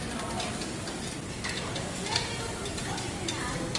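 Meat sizzling on a tabletop Korean barbecue grill, with scattered light clicks and scrapes of metal tongs and scissors as the pieces are turned and cut.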